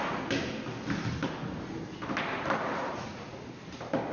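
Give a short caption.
Mobile phones being set down on a desk amid students moving about: irregular knocks and thuds, about eight clear ones, over shuffling room noise.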